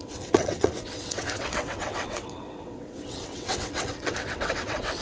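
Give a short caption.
Large knife sawing back and forth through a seared steak on a wooden cutting board: several stretches of quick scraping strokes, with a few sharp taps as the blade meets the board.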